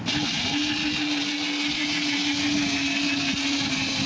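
Power Wheels New Beetle ride-on toy car's electric drive motors and gearboxes whining steadily at one pitch as it drives through snow.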